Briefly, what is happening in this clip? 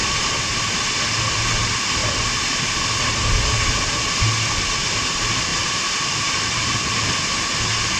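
Waterfall pouring into a rock plunge pool close by: a steady rush of falling water.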